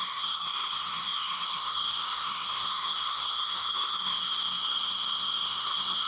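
Dental suction tube drawing air at the mouth: a steady, even hiss, with a faint low hum beneath it.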